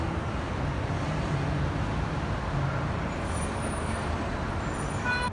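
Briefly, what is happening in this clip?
City street traffic noise: a steady rumble of passing cars and buses.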